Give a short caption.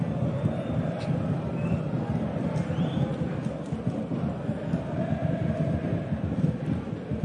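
Football stadium ambience: a crowd of supporters singing and chanting steadily, with scattered shouts and occasional sharp thuds of the ball being kicked.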